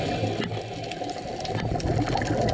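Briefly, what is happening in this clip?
Scuba diver breathing underwater through a Scubapro regulator: the exhaust bubbling and rumbling near the camera.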